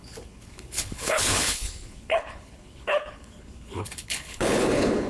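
Tap-Tap Big kwitis, a Filipino bottle rocket with a Yakult bottle attached, launching with about half a second of loud hiss. About four and a half seconds in it bursts in one sharp, loud bang that echoes away.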